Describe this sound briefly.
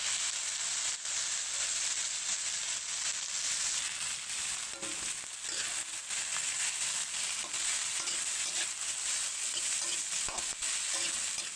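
Garlic sizzling in hot oil in a wok, with spatula scrapes and taps against the metal.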